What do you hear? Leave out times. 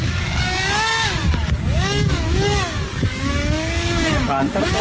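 RC model paramotor's propeller motor whining in flight, its pitch rising and falling again and again in smooth swells as the model passes close. Someone says the motor is coughing. A low rumble of wind on the microphone runs underneath.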